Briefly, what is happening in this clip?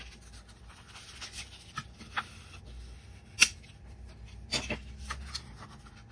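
Plastic Cricut scraper rubbed and pressed along the folds of a card-stock envelope to flatten the creases, a dry scraping of plastic on paper with rustling card. A few sharp taps and clicks as the tool and card are handled.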